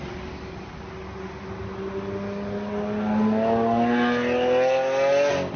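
Lamborghini Aventador's V12 engine accelerating past, its pitch rising steadily and growing louder, then a brief break near the end as it shifts up, the note resuming lower.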